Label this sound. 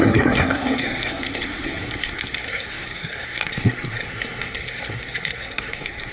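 scuba bubbles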